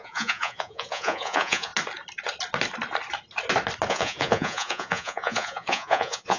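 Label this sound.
spoon stirring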